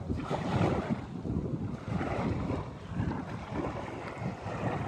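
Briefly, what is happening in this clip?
Small waves washing over shelly sand at the water's edge, with wind buffeting the microphone in surges.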